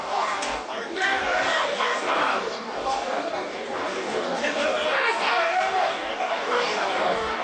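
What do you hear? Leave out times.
Several people talking at once in a steady run of overlapping chatter, with no single voice standing out.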